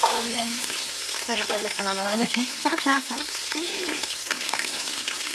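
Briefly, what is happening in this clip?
Meat and sliced onions frying in hot oil in a steel pot, a steady dense sizzle with fine crackling.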